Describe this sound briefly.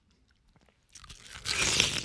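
A person eating watermelon.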